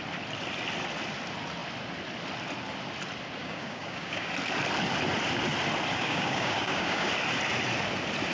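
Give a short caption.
Sea water washing and sloshing around rocks in the shallows, with small waves surging.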